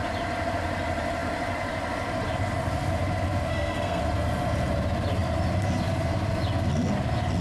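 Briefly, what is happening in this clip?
American Staffordshire Terrier puppies tugging at a rope toy.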